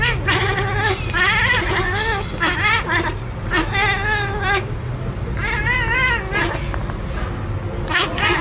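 Domestic cat yowling: a series of wavering, warbling calls in bursts of one to two seconds with short gaps between them. A single sharp click comes just before eight seconds in.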